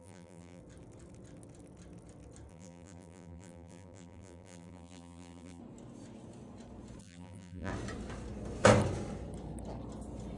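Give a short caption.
Toaster oven handling: a few metal clicks of the baking pan on the wire rack, faint rapid clicking.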